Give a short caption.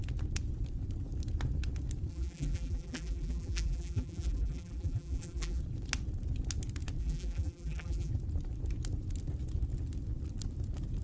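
Wood campfire crackling: irregular sharp pops and snaps over a steady low rumble.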